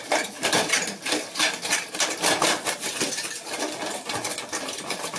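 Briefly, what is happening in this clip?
Galvanized sheet-metal ductwork clicking and rattling as the notched tabs of a round collar are bent over inside a transition.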